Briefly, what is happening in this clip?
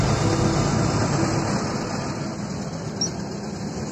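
Steady road and engine noise of a moving passenger vehicle heard from inside, slowly growing quieter.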